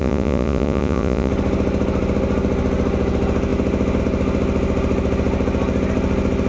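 River ferry launch's engine running steadily at constant speed, with a rapid, even throb.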